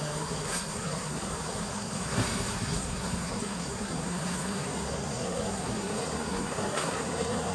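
A swarm of honey bees buzzing: a steady, even drone from many bees clustered together, with a couple of faint ticks.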